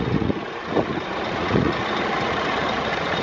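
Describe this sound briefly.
Scania R 490 truck's 13-litre straight-six diesel engine idling steadily.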